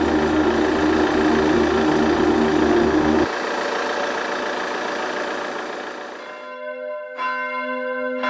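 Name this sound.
church bell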